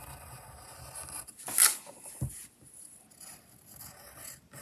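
Coloured pencil scratching faintly on paper as a heart is outlined, with one sharper scrape about two seconds in and a soft knock just after.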